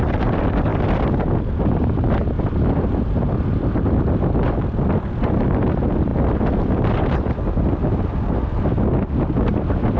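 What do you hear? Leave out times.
Ride noise from a motor scooter underway: steady wind rushing over the action camera's microphone, mixed with the scooter's engine and tyre noise.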